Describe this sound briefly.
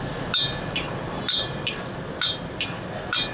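Perforated metal ladle clanking against the side of a metal karahi as the kata kat masala is stirred.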